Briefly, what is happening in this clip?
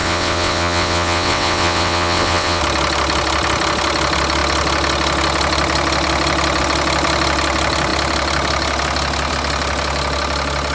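Caterpillar 3126 inline-six diesel idling steadily.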